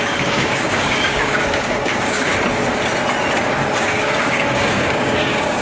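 Twin-shaft scrap metal shredder's low-speed blade rotors tearing and crushing scrap sheet steel: a loud, continuous metallic grinding with many quick clanks.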